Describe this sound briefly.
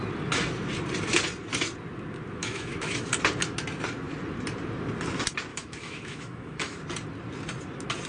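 Lumps of charcoal being set onto a burning wood fire in a Picogrill 398 stainless-steel fire pit, clinking and knocking against each other and the thin steel fire bowl. There are many small clinks throughout.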